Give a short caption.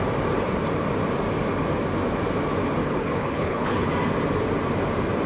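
Victoria line 2009 Stock Underground train running through a tunnel, heard from inside the carriage as a steady rumble of wheels and running gear.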